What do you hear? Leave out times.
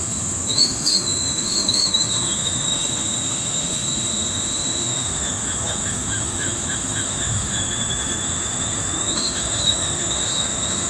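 Killdeer giving long, rapid trills of repeated notes that start a little higher and fall slightly in pitch, in three bouts, over a steady high drone of insects.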